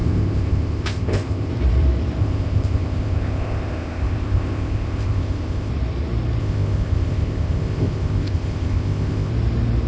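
Hankyu Kyoto Line electric train heard from inside the car while running: a steady low rumble, with a couple of sharp clicks about half a second in and a faint thin whine that fades out midway.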